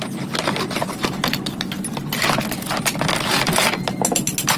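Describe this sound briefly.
Small steel bolts, nuts and washers clinking and rattling against each other in a plastic tray of dark cleaning liquid as they are scrubbed with brushes and handled.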